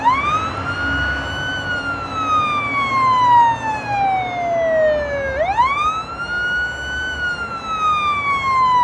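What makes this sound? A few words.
siren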